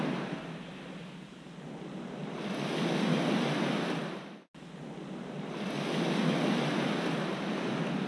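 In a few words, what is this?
sea waves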